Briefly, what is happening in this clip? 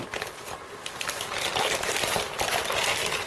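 Clear plastic wrap crinkling and crackling in irregular bursts, with sharp crackles here and there, as it is pulled off a model lying in a polystyrene foam packaging tray.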